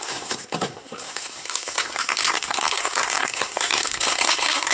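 Thick paper blind-bag packaging crinkling and rustling as it is handled, in dense irregular crackles that get busier about two seconds in.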